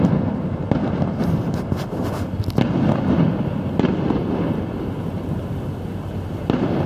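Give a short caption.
Fireworks display: aerial shells bursting in an irregular string of sharp bangs, some close together, over a steady background rush.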